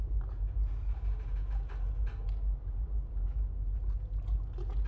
berlin: eichenstraße - the city, the country & me: squeaking boat
squeaking ship, waves lapping against the quay wall, passing motorboats
the city, the country & me: october 5, 2014